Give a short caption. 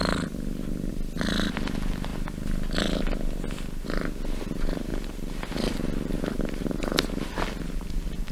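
Domestic cat purring steadily and close up.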